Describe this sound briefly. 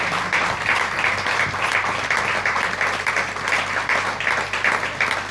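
An audience applauding.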